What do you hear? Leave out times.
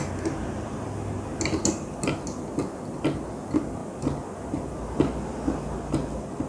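Chrome orbital kinetic desk sculpture spinning.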